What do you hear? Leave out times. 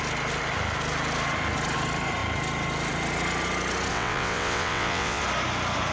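Small single-cylinder air-cooled engine running flat out at a steady high speed, loud and continuous, with no governor to hold its speed down.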